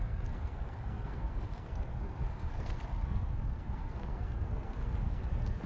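Kayak paddle strokes swishing through the water, with drips falling from the blades, over a steady rumble of wind on the microphone.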